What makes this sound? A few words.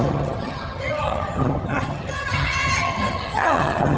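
wrestling impacts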